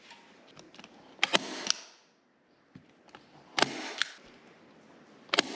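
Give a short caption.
Hand staple gun firing staples through faux leather upholstery into a wooden frame.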